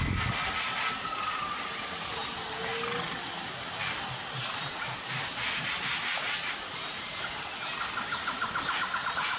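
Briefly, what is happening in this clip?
Outdoor nature ambience: songbirds chirping and trilling over a steady high insect drone.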